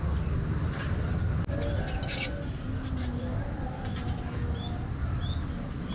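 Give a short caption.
Outdoor ambience of insects: a steady high-pitched drone over a low rumble.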